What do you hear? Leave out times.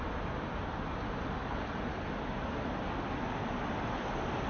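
Steady road traffic.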